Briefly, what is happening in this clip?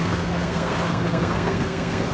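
Steady low machine hum under an even outdoor hiss.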